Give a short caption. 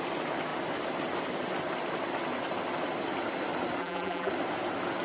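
Maxipro MHF6A 3-inch, 3 HP electric centrifugal water pump running steadily, with water rushing out of its discharge pipe. The sound grows gradually louder.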